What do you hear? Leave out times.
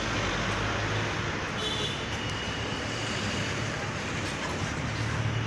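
Steady street traffic noise, with a low rumble and a few short high-pitched tones.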